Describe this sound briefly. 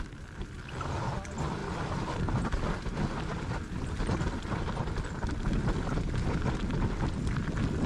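Mountain bike riding down a rough dirt trail.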